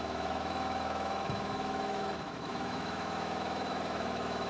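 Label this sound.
drill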